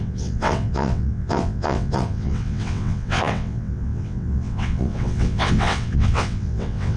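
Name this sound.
handling noise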